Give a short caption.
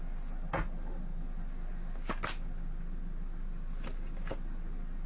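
A new, stiff tarot deck being shuffled by hand.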